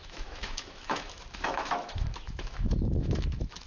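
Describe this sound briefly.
Hoofbeats of a young Missouri Fox Trotter filly walking on hard ground, an irregular run of short clip-clops, with occasional low rumbles.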